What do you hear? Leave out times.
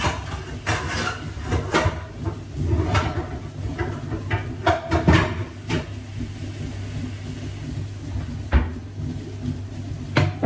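Cupboard doors opening and closing and things being handled in a kitchen.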